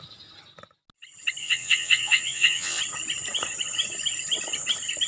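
Insects calling: a steady high-pitched buzz over a rhythmic chirping at about three to four chirps a second. It starts about a second in, after a brief near silence.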